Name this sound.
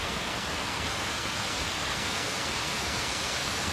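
water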